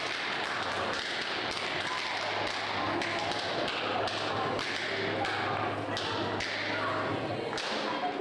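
A dense, even patter of many light taps and thuds from a group of people, starting suddenly just before and running on without a break.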